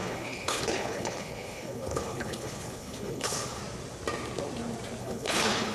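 Badminton rally: rackets striking the shuttlecock, giving sharp cracks at irregular spacing. There are about five hits, the first right at the start, two close together about half a second in, one past the middle and one near the end.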